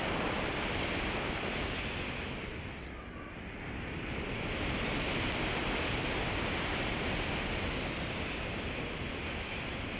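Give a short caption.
Rush of airflow and propeller noise from an RC model plane in flight, picked up by a camera mounted on the plane with wind buffeting its microphone.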